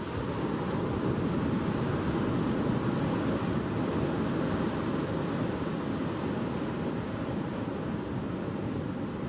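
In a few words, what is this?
ocean waves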